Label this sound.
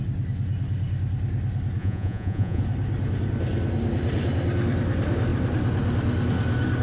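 train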